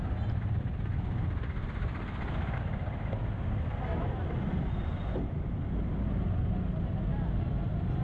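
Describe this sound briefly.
Busy street traffic, with vehicle engines running as a steady low rumble.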